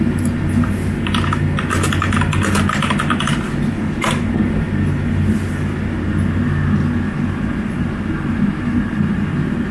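Computer keyboard typing, a quick run of key clicks lasting about two seconds, then one louder key press, over a faint low hum.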